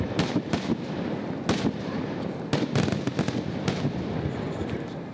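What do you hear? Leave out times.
Fireworks display.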